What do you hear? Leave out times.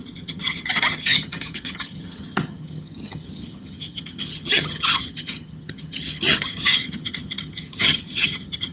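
Chlorhexidine cleaning wipe scrubbing and rustling against the rubber tops of blood culture bottles: faint, short, scratchy rubbing strokes.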